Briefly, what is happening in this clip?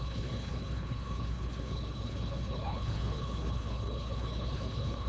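A fire engine's pump running steadily, a loud low drone with a constant high whine, mixed with the hiss of a hose jet spraying water onto a burning car.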